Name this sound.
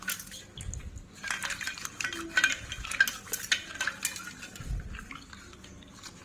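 slate pencils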